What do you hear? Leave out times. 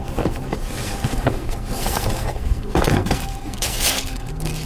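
Tissue paper rustling and crinkling as cardboard shoeboxes are handled and unpacked.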